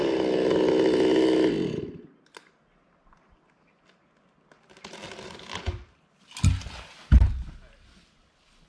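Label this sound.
chainsaw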